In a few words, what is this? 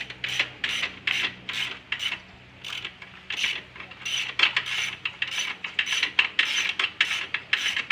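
ratchet wrench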